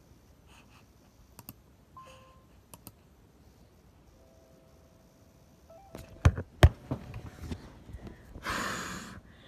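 A few faint clicks and two sharp knocks, then two loud breathy exhalations close to the microphone near the end.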